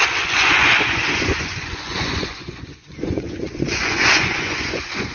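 Gusty wind buffeting the microphone, rising and falling, with dry leaves and a plastic sack rustling as handfuls of leaves are scooped out.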